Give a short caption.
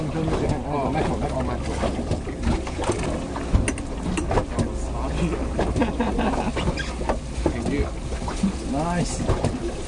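Wind buffeting the microphone and choppy water slapping against a small aluminium boat's hull, a steady low rumble throughout, with bits of indistinct talk at times.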